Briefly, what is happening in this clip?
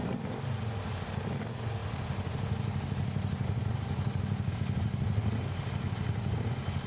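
A motorcycle engine running continuously, its pitch wavering up and down.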